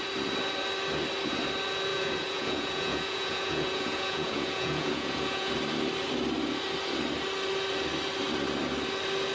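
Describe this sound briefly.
Hamilton Beach electric hand mixer running steadily at one speed, its beaters whipping instant coffee, sugar and hot water into a thick foam in a plastic bowl: a constant motor whine over a whirring hiss.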